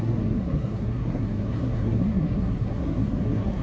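Car cruising at highway speed: a steady mix of engine, tyre and wind noise with a constant low hum.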